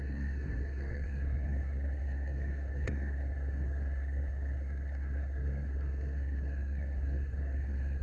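Fire truck's aerial ladder apparatus running during an aerial check, a steady low mechanical hum with a faint high whine, and one short click about three seconds in.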